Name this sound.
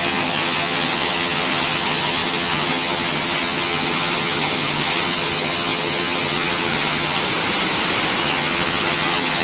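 waterfall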